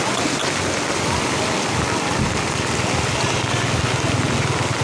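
Muddy river in flood rushing past in a steady roar of water, with rain falling. Two sharp ticks sound about half a second in, and a low hum joins in for the last couple of seconds.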